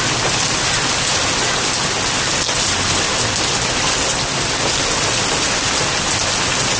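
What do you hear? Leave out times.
Steady rain falling on garden foliage, with many single drops tapping on the leaves.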